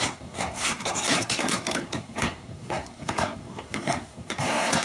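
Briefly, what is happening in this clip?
All-in-one inkjet printer printing: a run of faint clicks and clacks from its paper feed and print head.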